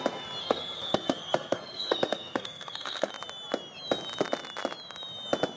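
A fireworks display: a rapid, irregular volley of sharp bangs, with a string of overlapping high whistles, each sliding slightly down in pitch, from whistling fireworks.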